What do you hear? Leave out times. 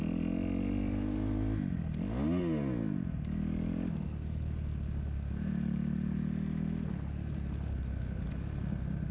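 Dirt bike engine running while being ridden, its pitch rising and falling several times as the throttle is opened and closed.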